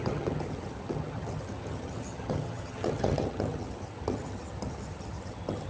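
A stylus writing on the glass of an interactive display board: a string of faint light taps and short strokes as a phrase is written out.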